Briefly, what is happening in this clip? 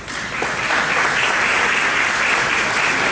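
A large audience applauding.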